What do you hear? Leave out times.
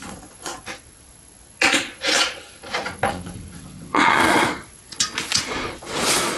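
Knocks and scraping from handling and fitting the melamine-faced particleboard panels of a flat-pack cabinet.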